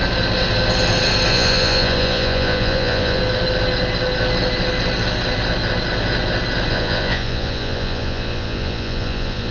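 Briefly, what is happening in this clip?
RF-31 mill/drill's motor and gear head running steadily, with a steady whine.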